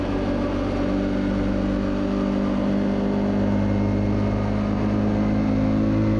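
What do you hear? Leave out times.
Lexmoto LXS's tuned ZY125SR single-cylinder four-stroke engine under way.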